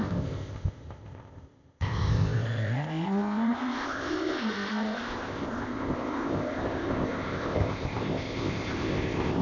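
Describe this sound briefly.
Nissan GT-R's twin-turbo V6 through an Fi aftermarket exhaust, accelerating hard several times: the engine note climbs in steep rising sweeps and falls back off, over a steady haze of traffic and wind noise.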